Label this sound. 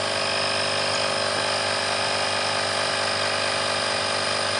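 air pump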